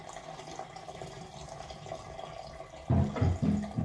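Blended ginger juice pouring from a blender jar through a mesh strainer into a plastic pitcher, a steady trickle of liquid. A sharp knock about three seconds in.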